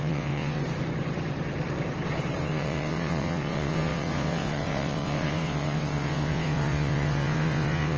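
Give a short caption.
Kubota B1702DT mini tractor's water-cooled three-cylinder diesel engine idling steadily.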